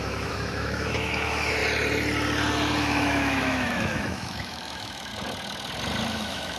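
Massey Ferguson 260 tractor's three-cylinder diesel engine working hard as it pushes a loose heap with a rear blade. The revs fall away sharply about four and a half seconds in, and the engine runs on slower and quieter.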